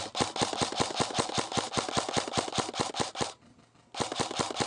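Airsoft M4 rifle firing on full auto, a fast even rattle of about twelve shots a second: one long burst of about three and a half seconds, a brief pause, then a second burst.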